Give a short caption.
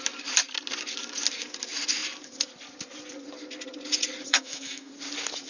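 Irregular small clicks and taps as a laptop's bottom cover is fitted back on and pressed into place, over a faint steady low hum.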